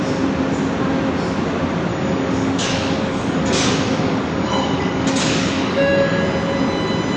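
CSR-built metro train standing at the platform with its equipment running steadily, giving three short air-release hisses about two and a half, three and a half and five seconds in. From about four and a half seconds in, a whine of several steady high tones from the traction equipment sets in over the noise.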